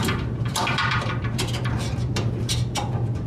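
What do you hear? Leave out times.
Wire harness being handled and pressed into plastic retaining clips on a dryer's sheet-metal base.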